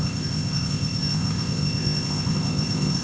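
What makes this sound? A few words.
machine hum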